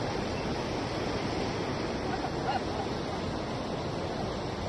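Steady rushing of a swollen, fast-flowing flooded river.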